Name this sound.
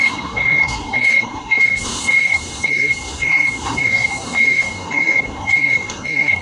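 reversing alarm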